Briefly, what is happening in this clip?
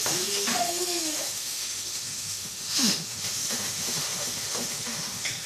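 Chopped green chillies, ginger and dals sizzling in hot oil in a wok while a spatula stirs and scrapes them; the sizzle fades slowly.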